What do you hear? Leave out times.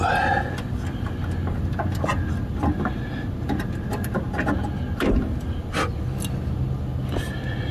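Scattered small clicks and knocks of hands working on the headlight mounting of a Chevy S10 while the old sealed-beam headlights are being swapped for LEDs.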